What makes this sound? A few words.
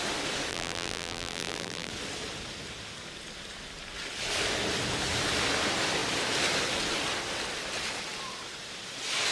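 ambient noise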